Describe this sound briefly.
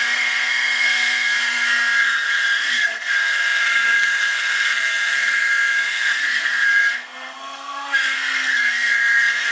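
Performax plunge router mounted in a router table, its 1/4" solid carbide downcut spiral bit cutting a circle through 3/4" MDF: a loud, steady high-pitched motor whine with cutting noise.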